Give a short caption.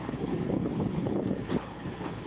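A vehicle's engine running at low trail speed, heard from inside as it drives a bumpy sandy trail, with its pitch shifting now and then.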